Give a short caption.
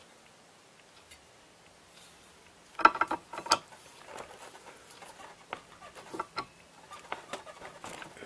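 Light handling noise: scattered small clicks and taps as the knife parts are handled at the bench.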